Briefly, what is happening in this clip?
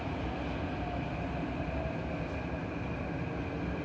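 Kawasaki–CRRC Sifang CT251 metro train heard from inside the car as it brakes into a station: steady running rumble under a motor whine that falls steadily in pitch as the train slows.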